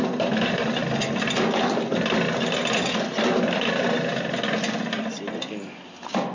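Hand-cranked blower of an old coal forge turning over, its gears and belt whirring and clattering with a steady hum as it pushes air up into the firepot. It slows and fades near the end.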